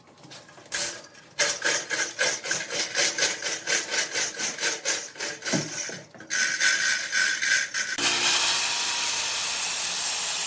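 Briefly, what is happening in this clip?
Woodworking tool cutting wood, first in a rapid run of even strokes.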